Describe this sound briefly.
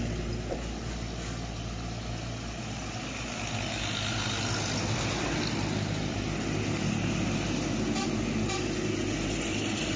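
Road traffic passing close by: heavy decorated diesel trucks and cars going past with engine drone and tyre noise.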